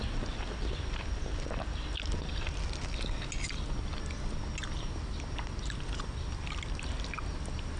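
A person chewing a mouthful of spaghetti, with scattered light clicks of a fork and spoon against a plate, over a steady low rumble.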